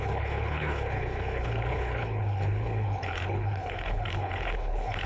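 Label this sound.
motorcycle engine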